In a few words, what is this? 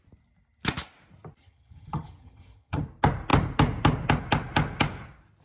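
hammer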